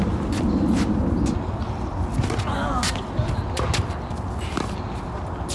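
Tennis rally on a hard court: sharp pops of the ball off the racquet strings and bouncing on the court, the three clearest about two, three and a half and four and a half seconds in.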